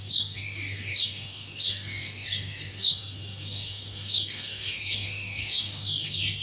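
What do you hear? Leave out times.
A dense chorus of many small birds chirping continuously, short high calls overlapping thickly with no break.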